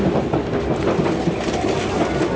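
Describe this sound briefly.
Tobu 6050 series electric train running, heard from inside the passenger car: a steady running noise of wheels on rails and motors.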